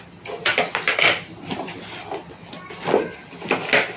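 Scissors snipping at a cardboard shipping package and the package being handled: a handful of short sharp clicks and rustles, the loudest about a second in.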